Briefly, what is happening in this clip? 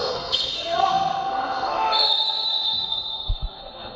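A basketball bouncing on an indoor court during a game, with players' voices and shouts echoing in a large hall.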